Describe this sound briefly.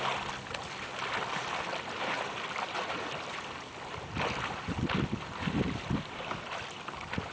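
Lake water splashing and lapping around a kayak.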